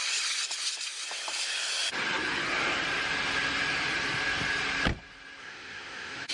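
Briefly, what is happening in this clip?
Vacuum cleaner running steadily with a constant whine, as the inside of a car is vacuumed.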